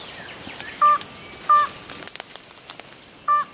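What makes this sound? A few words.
bird call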